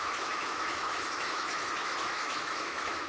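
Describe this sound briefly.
An audience of about a hundred people applauding steadily.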